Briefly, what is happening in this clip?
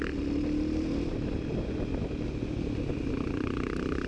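CCM 604 supermoto's single-cylinder Rotax engine running under way, mixed with heavy wind rush on the microphone.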